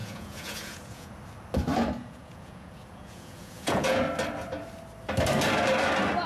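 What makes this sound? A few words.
debris handling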